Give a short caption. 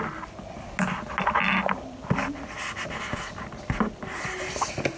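Pen scratching on paper in short irregular strokes while drawing, with a few knocks and rustles of handling.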